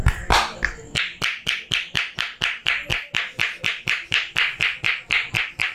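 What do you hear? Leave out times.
Head-massage percussion: the barber's hands slapping the client's head in a fast, steady run of sharp, clap-like strokes.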